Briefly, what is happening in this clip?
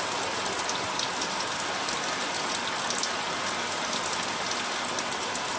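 Steady rain: a constant hiss of drops pattering on a surface.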